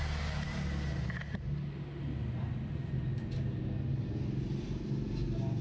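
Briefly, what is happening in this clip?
Steady low engine rumble.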